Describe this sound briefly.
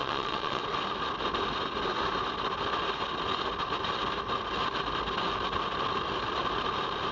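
Kawasaki Versys-X 250's parallel-twin engine running at a steady highway cruise, an even drone with unchanging pitch, mixed with wind and road noise.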